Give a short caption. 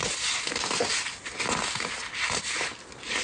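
Fingers squeezing and raking dyed baking soda powder over a bed of broken dry shards, giving repeated crunchy, crumbling bursts with occasional sharp clicks.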